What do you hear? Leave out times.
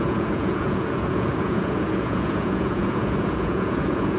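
Steady, unchanging mechanical background noise, a constant whoosh like a running fan or air conditioner, with a few faint ticks.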